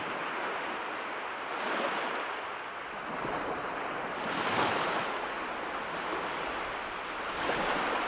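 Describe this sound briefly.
Small waves washing up onto a sandy beach.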